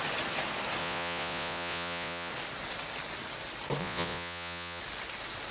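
Steady rain falling, with two sharp knocks about three and a half seconds in, a quarter of a second apart.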